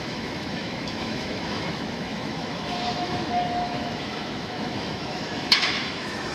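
Street tram running along its rails, a steady rolling rumble of wheels on track. A brief high tone comes about three seconds in, and a single sharp strike that rings briefly comes about five and a half seconds in.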